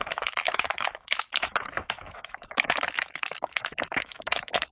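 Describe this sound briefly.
Clear plastic blister packaging handled and pulled apart by hand.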